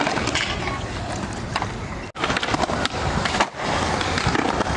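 Skateboard wheels rolling on smooth concrete, with scattered clacks from the board. The sound breaks off suddenly twice, about two and a half and nearly three and a half seconds in.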